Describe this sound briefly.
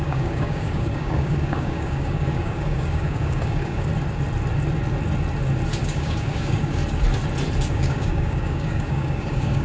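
Beef bubbling and sizzling in a sweet soy-based tare sauce in a small nonstick pan over a steady low rumble.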